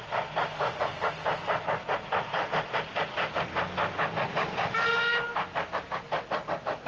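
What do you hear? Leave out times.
Queensland Rail C17-class steam locomotive working hard under load, its exhaust beating rapidly and evenly.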